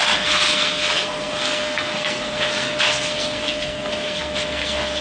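Fabric patient-lift sling rustling and swishing as it is pulled out from behind a person seated in a wheelchair, with a few sharper rustles about a second apart early on and again about two and a half seconds in, over a faint steady hum.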